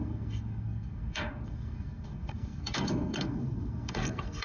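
Metal knocks and clicks as the latches of a box truck's pull-out loading ramp under the rear bumper are handled: several separate sharp hits, the loudest about three seconds in.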